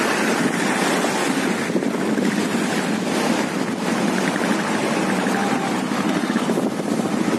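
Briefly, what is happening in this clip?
Steady rush of a mountain stream flowing across the road over stones, an even unbroken roar of running water.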